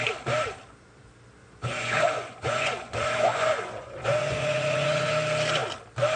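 Stick blender pulsed in short bursts in a pot of freshly combined oils and lye solution, its motor whine rising and dropping with each burst. There is a pause of about a second early on, and one longer steady run of about a second and a half later. This is the soap batter being blended toward trace.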